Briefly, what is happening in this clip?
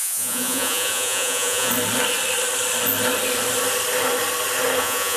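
CNC milling machine cutting aluminium with an end mill under the steady hiss of a spray nozzle blowing at the cutter, with the spindle and cut heard as a low steady drone.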